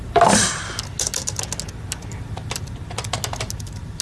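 Laptop keyboard typing: quick, irregular key clicks from about a second in until near the end. Just before the clicks there is one brief, louder sound.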